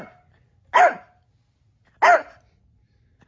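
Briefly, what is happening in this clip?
Small dog barking: six short, high barks, the first two close together.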